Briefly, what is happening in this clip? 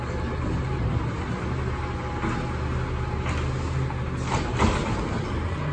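Peterbilt 320 automated side-loader garbage truck idling steadily while its hydraulic arm lifts a cart.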